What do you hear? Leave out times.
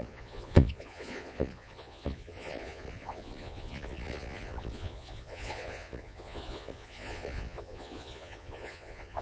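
Water splashing and lapping against a kayak as it is paddled, with wind buffeting the microphone.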